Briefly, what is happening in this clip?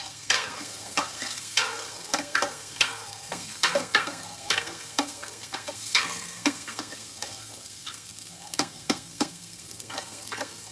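Garlic and ginger sizzling in hot oil in a stainless steel stockpot, with a spoon scraping and clinking against the pot as it is stirred.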